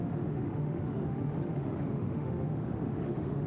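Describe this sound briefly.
Steady, loud rumble of a moving vehicle heard from inside, even throughout.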